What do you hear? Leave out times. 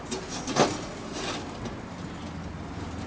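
Thin metal rods being slid and fitted through the holes of a stainless steel windscreen ring, giving a few light metal clicks and scrapes.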